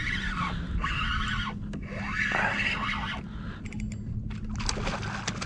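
Spinning reel being cranked in short bursts while a hooked fish is fought, a scratchy whirring with a few sharp clicks near the end.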